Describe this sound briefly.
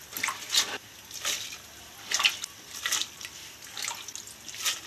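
Hands swishing and squeezing shredded cabbage in water in an aluminium pot to wash it.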